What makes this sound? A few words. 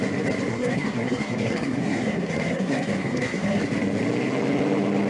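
engine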